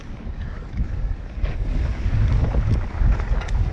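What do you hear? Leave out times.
Wind buffeting the microphone of a mountain bike descending fast, over a constant rumble of tyres on rough trail and frequent rattles from the bike.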